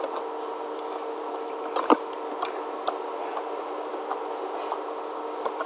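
A steady low electrical hum with a few faint, scattered clicks, a small cluster of them about one and a half seconds in.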